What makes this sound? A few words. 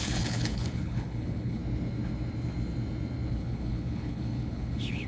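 background rumble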